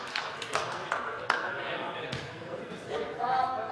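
Players calling out in a large echoing gym, with a run of sharp taps and claps in the first second and a half and a louder shout near the end.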